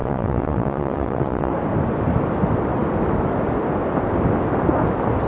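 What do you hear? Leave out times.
Steady rush of wind and distant ocean surf.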